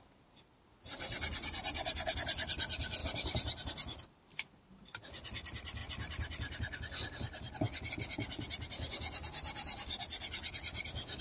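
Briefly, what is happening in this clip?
Steel chef knife blade being stroked back and forth on a wet King 6000-grit finishing whetstone, a soft wet scraping, while the edge is polished. Long runs of continuous strokes come first.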